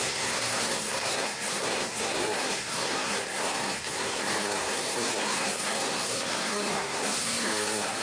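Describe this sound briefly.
Cordless string trimmer (weed wacker) running and cutting tall grass, its motor hum wavering in pitch under a patter of ticks.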